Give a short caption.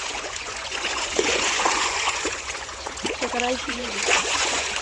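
A crowd of fish splashing and churning at the water's surface as they feed on scattered pellets: an even, ongoing wash of splashes and gurgles with louder surges several times.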